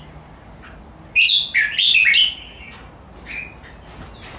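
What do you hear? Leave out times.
Red-whiskered bulbul singing.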